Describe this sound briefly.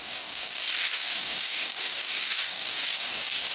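Plastic-gloved hands working hair dye through strands of hair: soft, irregular rustling swishes with a wet squish.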